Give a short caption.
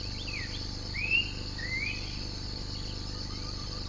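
Steady high-pitched insect chorus from the forest.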